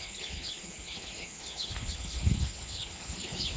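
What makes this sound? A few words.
bird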